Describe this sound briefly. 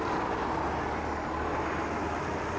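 Motor traffic passing on a snow-covered street.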